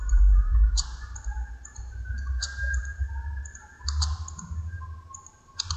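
Computer mouse clicking every second or two, some clicks in quick pairs near the end, over a steady low background rumble.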